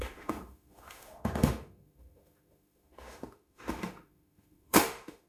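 Scattered plastic knocks and thunks from a robot vacuum and its plastic mopping parts being handled and set down on a hardwood floor, the loudest a sharp knock about four and a half seconds in.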